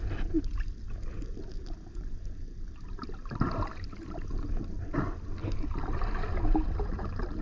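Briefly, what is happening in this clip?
Muffled water sound heard through a camera held underwater: a steady low rumble of moving water, with bubbling and gurgling that comes and goes and scattered sharp knocks.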